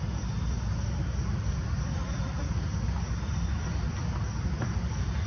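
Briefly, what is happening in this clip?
Insects calling in a forest: a high-pitched, evenly repeating trill over a steady low rumble.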